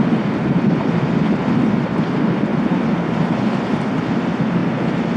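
High-speed catamaran ferry running past at speed, its engines a steady low drone mixed with the rush of its wake and harbour water. Wind buffets the microphone.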